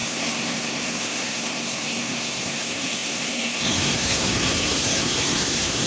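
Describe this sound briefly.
Stone-cutting saw running in a stone workshop, a steady hum under a constant hiss.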